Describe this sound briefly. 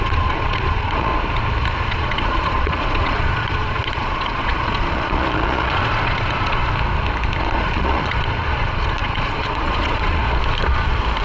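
Motorcycle riding slowly through wet streets in the rain: a low engine rumble with wind on the microphone and tyre hiss off the wet road, and raindrops ticking on the camera.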